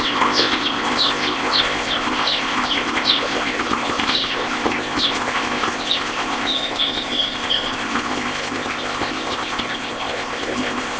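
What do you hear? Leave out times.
Steady splashing and trickling of a small stream or waterfall, with a bird chirping in short high notes and a few quick falling trills.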